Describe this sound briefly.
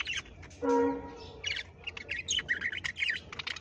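A flock of budgerigars chirping and chattering in rapid, dense warbles.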